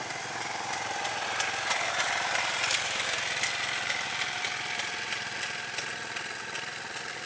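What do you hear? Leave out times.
A small vehicle engine idling steadily.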